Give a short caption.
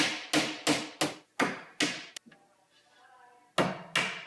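Hammer blows on a door frame: a quick run of about a dozen sharp strikes, each ringing briefly.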